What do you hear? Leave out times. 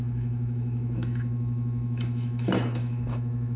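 Steady low electrical hum.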